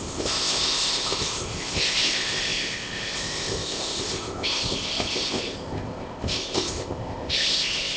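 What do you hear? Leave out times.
Passenger train carriages rolling past on steel rails as the train pulls out. Their steel wheels give a steady rushing rumble with a high hiss that comes and goes.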